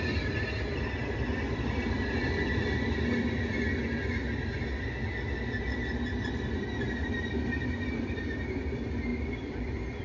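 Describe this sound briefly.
Trenitalia Vivalto double-deck regional train coming into the station.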